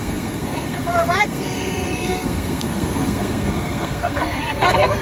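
Steady low rumble of wind and surf on an ocean beach, with people's voices over it: a few brief calls early on, and louder, fast-pulsing voices near the end.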